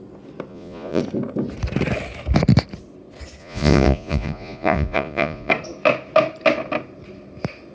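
Small plastic toy figures handled and tapped on hard plastic and wood surfaces: scattered clicks and knocks with some rustling, a louder knock about halfway through, then a run of quick taps at about three or four a second.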